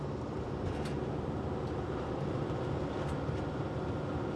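Motorhome driving along: a steady low rumble of engine and road noise.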